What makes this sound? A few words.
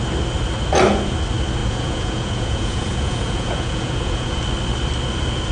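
carburetor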